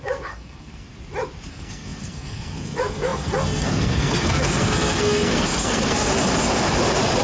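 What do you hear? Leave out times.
A railway train passing.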